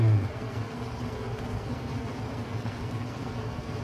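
Mutton pulao bubbling in an uncovered pot on high heat as the last of the broth boils off the rice, over a steady low hum. A short falling tone at the very start is the loudest sound.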